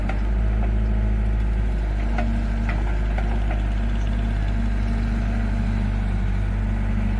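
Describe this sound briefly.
Hitachi hydraulic excavator's diesel engine running steadily under working load as the boom and bucket move through mud, its note rising and falling slightly.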